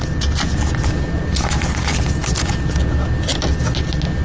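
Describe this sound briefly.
Scattered light clicks and rustles of trading cards and plastic card holders being handled, over a low steady hum.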